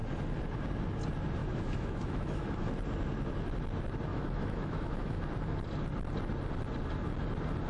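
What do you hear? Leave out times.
Steady road noise of a car cruising at highway speed, heard from inside the cabin: a constant low rumble of tyres and engine with rushing air.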